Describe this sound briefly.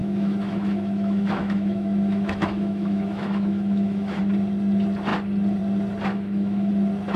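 Indesit IWD71451 washing machine's motor starting up, turning the drum with a steady hum and stopping again, a wash-cycle tumble on the Cottons 60 programme.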